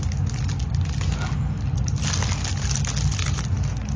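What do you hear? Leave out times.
Packaging being handled and crinkled while a small parcel of tubes is opened: irregular crackling and rustling throughout.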